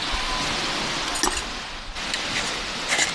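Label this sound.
lids clinking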